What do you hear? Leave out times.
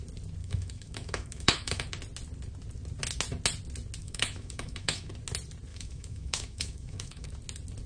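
Small open fire crackling, with irregular sharp pops and snaps over a low steady rumble.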